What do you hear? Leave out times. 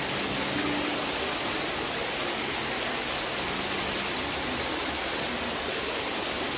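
Water from a small artificial waterfall splashing steadily over rocks into a koi pond.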